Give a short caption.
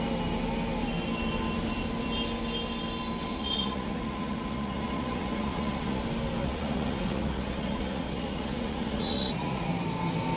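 Steady engine hum and road noise heard from inside the cab of a large vehicle moving slowly through traffic.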